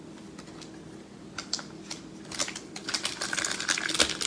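Fingers handling trading cards and a foil card pack: quiet at first, then light, quick clicks and crinkly ticks from about one and a half seconds in, growing busier as the pack is worked open.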